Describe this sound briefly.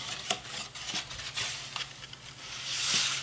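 Cardstock being folded and creased by hand along its score lines.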